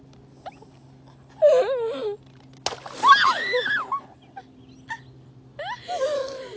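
Girls squealing and laughing. About two and a half seconds in, a jumbo water balloon bursts with a sharp pop, followed by a loud shriek and more laughter.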